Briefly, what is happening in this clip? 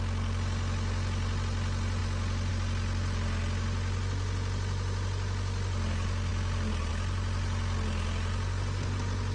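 Hitachi EX75UR-3 mini excavator's diesel engine idling steadily.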